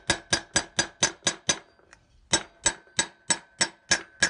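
Hammer blows on an aluminum bearing-race driver, driving a new wheel-bearing race into a 1971 VW Beetle front drum hub. The strikes come about four a second, stop briefly about two seconds in, then go on about three a second, each blow ringing with a ping. That ping is the sign of the race being driven home toward its seat.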